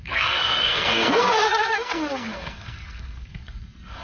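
Homemade RC speedboat's battery-powered electric motor and propeller spinning up suddenly as the boat launches hard at about 80% throttle: a rising whine over a rush of churned water, the pitch wavering, then falling away about two seconds in.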